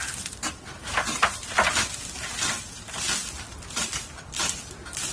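Pickaxe chipping at a cave's rock ceiling: repeated uneven strikes, about two a second, each with a hiss of loosened grit falling. It eases off near the end.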